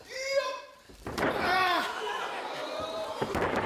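A wrestler's body slamming onto the wrestling ring's canvas mat about one and a half seconds in, thrown from a clinch. The impact comes between shouts, with a loud yell right after it, and a few sharp knocks follow near the end.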